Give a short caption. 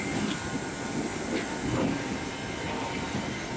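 Automatic multi-blade rip saw running steadily while slabs of wood are fed through it, its blades ripping the wood into strips.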